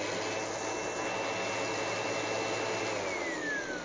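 Windsor Sensor S12 upright vacuum cleaner running after its control board and broken wire were repaired. Its motor whine finishes rising to full speed, holds steady, then falls away as the motor winds down about two and a half seconds in. The motor now runs, so the repair has worked.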